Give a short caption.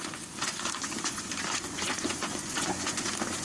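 Fire hose nozzle spraying a hard stream of water into burning wreckage: a loud, steady hiss of water and steam.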